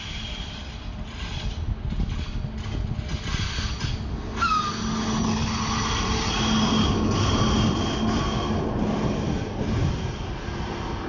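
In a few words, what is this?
passenger train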